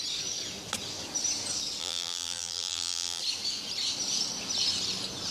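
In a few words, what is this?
golf club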